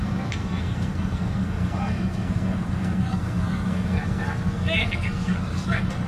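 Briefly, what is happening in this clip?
M4 Sherman tank's engine idling with a steady low rumble.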